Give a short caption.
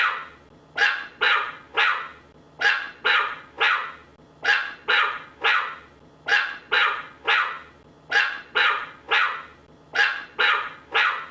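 Puppy barking.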